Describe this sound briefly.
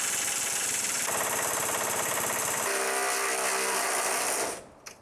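Power tool running almost without a break, its tone changing suddenly several times.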